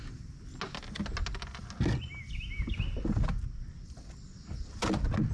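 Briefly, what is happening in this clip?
Fishing gear being handled in a small boat: a run of clicks and several louder knocks against the boat, with small birds chirping in the background.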